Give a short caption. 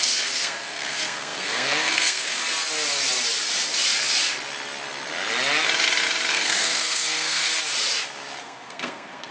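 Fire hose spraying water onto a burning car, a loud hiss that comes and goes in spells as the nozzle works the hot engine bay.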